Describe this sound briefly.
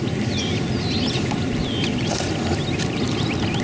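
Small birds chirping over a steady low background noise.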